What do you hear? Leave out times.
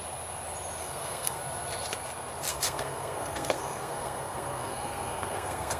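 A few sharp plastic clicks and knocks as a turn-signal lamp housing is handled and fitted into place, over a steady outdoor background with a thin, high insect drone.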